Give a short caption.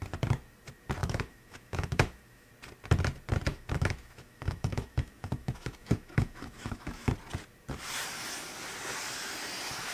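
Fingertips and nails tapping quickly on the lid of an Adidas cardboard shoebox, a fast run of dull knocks.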